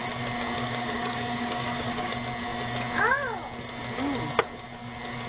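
KitchenAid stand mixer running steadily, its motor and gears humming as the beater works thick cookie dough of oats and flour. A sharp click comes about four and a half seconds in.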